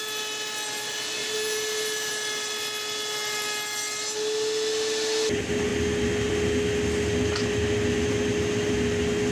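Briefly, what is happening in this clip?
A benchtop router table whining steadily as it rounds over the edges of a wooden strip.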